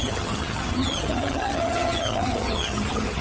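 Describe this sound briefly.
Shallow stream water trickling over rocks.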